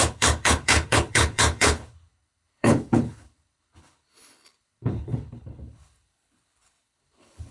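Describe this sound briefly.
Ball-peen hammer peening rivets in a wooden dory's lapped planking.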